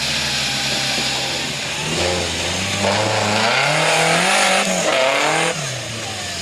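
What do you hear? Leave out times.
Engine of a tube-frame 4x4 trial buggy revving hard in repeated bursts, each rising and falling in pitch, as it works over rock and log obstacles. There are three loud spells of revving.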